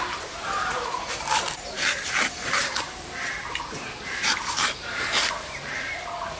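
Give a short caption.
Red bell pepper being sliced against a boti blade: a run of crisp, irregular cuts and clicks.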